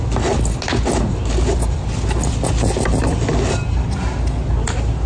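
Steady low restaurant hum with scattered small clicks and knocks from handling a plastic condiment bottle and the tableware over a bowl of pho.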